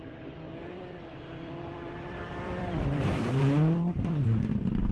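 Rally car engine at high revs on a gravel road, growing louder as it approaches. About three seconds in it passes close by with a hiss of spraying gravel and a drop in engine pitch, then the revs climb again as it drives away.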